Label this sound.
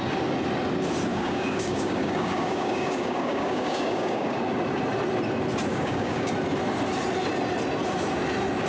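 freight train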